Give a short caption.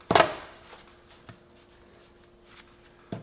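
Ratchet wrench clicking in short runs as it turns 14 mm strut top nuts loose.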